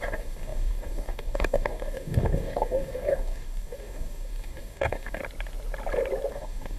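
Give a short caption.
Muffled water sloshing and gurgling heard through an underwater camera's housing during a night dive, with a couple of sharp clicks.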